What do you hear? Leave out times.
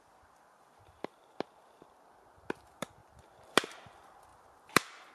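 Hatchet splitting firewood on a chopping block: a few light wooden knocks.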